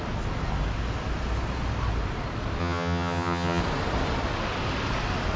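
Steady city road traffic: passing cars and buses running, with a deep rumble that is heavier in the first couple of seconds.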